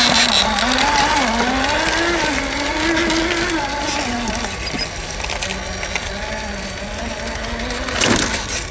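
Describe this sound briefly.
Traxxas TRX-4 Defender RC crawler's electric motor and gearbox whining, the pitch rising and falling as the throttle is worked on a rock climb.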